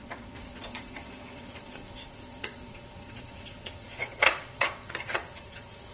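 Lego plastic parts clicking and clacking as fingers work the packer mechanism in the hopper of a Lego model garbage truck: scattered single clicks, then a quick run of louder clacks between about four and five and a half seconds in.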